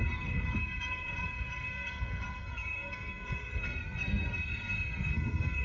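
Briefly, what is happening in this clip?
Railroad grade-crossing warning bell ringing steadily while the crossing is still active, over a low rumble.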